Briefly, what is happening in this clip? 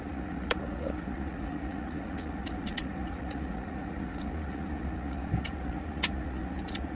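Irregular sharp clicks and snaps of small resin supports breaking off 3D-printed parts, over a steady low background hum.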